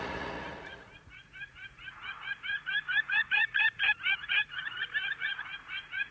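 A rapid series of short, high-pitched animal calls, each note rising and falling, repeating about five times a second. The calls begin about half a second in, as an earlier sound fades out, and are loudest in the middle.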